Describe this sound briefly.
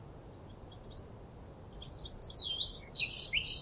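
Several songbirds singing in short phrases of chirps and whistles.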